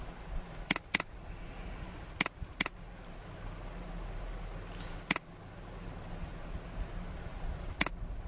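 Computer mouse clicking: a quick double click, a second pair of clicks, then two single clicks, over a steady low hum.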